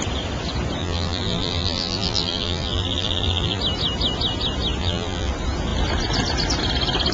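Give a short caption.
Small songbirds singing in fast, high trills, several phrases overlapping, some ending in quick downward sweeps, over a steady low rumble.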